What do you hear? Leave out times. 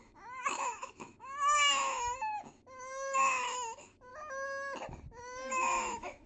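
Infant crying: a few small fussing sounds.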